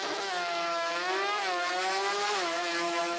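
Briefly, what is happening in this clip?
Mazda R100's naturally aspirated 13B rotary engine at a drag strip.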